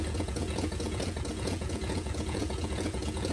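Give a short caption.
1936 Ford 1.5-ton truck's flathead V8 running steadily while fuel is poured by hand into its open carburetor. It runs evenly with no rod knock.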